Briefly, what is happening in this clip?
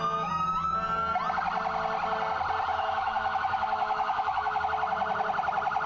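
Several emergency-vehicle sirens sounding together as a procession passes.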